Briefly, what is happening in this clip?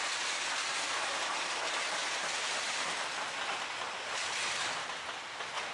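Double-stack intermodal freight train rolling past at speed: a steady rush of steel wheels on rail.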